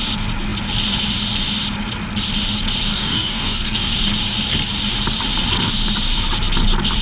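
Steady road and wind noise of a trailer being towed at road speed behind a pickup, heard from the trailer's front, with a constant low hum under it.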